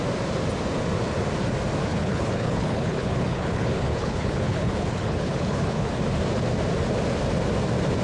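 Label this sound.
waterfall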